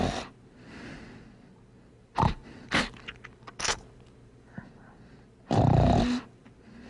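A person snoring: two loud rough snoring breaths, one at the start and one about six seconds in, each followed by a fainter breath, with a few short, sharp snorts in between.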